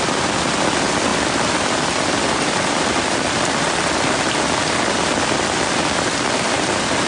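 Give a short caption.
Steady, even rain falling on a yard's leafy plants.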